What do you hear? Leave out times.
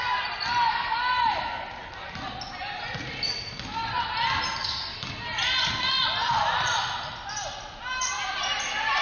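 Basketball dribbling on a hardwood gym floor during play, with players' voices calling out, echoing in a large gymnasium.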